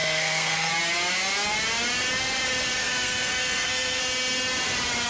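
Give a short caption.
Supercharged 50cc two-stroke engine running hard on a dyno at roughly ten to thirteen thousand rpm.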